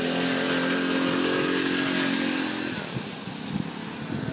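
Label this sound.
motorised bicycle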